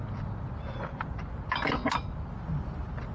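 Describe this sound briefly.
Scattered sharp metallic clinks and knocks of tools and parts being handled.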